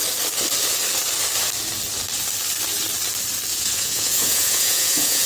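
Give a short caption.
Cumin seeds and dried red chillies crackling faintly in hot oil in a stainless-steel kadai.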